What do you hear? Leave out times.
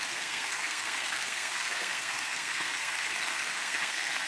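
A small waterfall pouring over a rock ledge into a shallow creek pool, a steady, even rush of falling water.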